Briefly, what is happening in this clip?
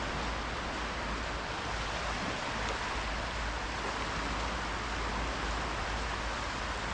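Small sea waves washing in at the shoreline: a steady rush of gentle surf, with a low, unsteady rumble underneath.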